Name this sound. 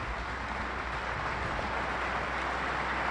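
applause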